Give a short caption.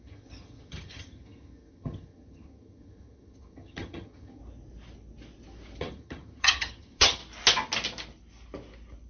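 Hand-work noises from cabinet hardware being handled.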